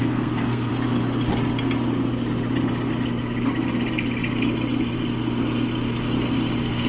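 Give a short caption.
Drill press motor running with a steady hum while a 5/16-inch bit drills through an aluminum tube.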